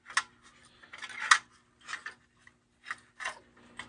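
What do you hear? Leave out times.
Small metal clicks, taps and scrapes from working the hinged toolbox doors of a pressed-steel Buddy L toy contractor truck and handling the toy. They come irregularly.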